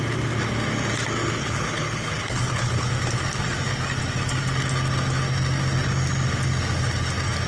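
Steady low hum of a running motor, a little louder from about two and a half seconds in, with one faint click about a second in.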